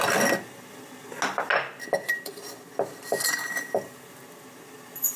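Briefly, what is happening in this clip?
Scattered clinks and knocks of a stainless steel tea strainer, spoon and ceramic mug being handled, some of them ringing briefly, with a couple of short bursts of liquid pouring.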